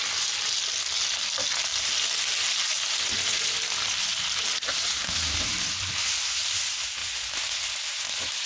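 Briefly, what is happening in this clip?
Sausages and hot dog pieces frying in a pan, a steady sizzle with occasional sharp pops of spitting fat.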